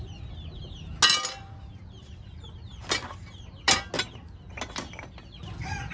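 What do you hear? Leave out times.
Chickens clucking.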